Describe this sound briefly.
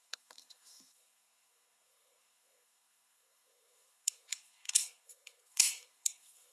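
Hands working in a car's engine bay: a rag rustling and scattered sharp clicks and knocks of parts and tools being handled.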